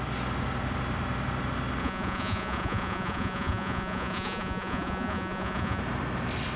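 A steady low mechanical rumble, like a heavy engine or machinery running, with a few faint brief hisses over it.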